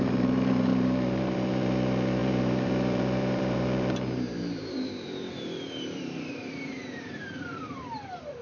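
48 V DC electric motor of a Toro LX460 lawn tractor converted to electric, running with a steady hum under drive. About four seconds in there is a click, and the motor's whine then falls smoothly in pitch as it spins down with the current cut to zero.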